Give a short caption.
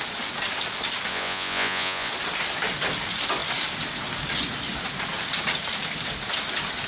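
Hail and heavy rain pelting wet brick pavers: a steady hiss of rain with many sharp, irregular clicks of small hailstones striking the hard surface.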